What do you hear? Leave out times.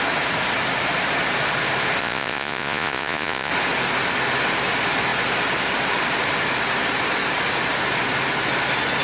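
Metal lathe running steadily while boring the inside of a large steel workpiece: constant machine and cutting noise with no breaks.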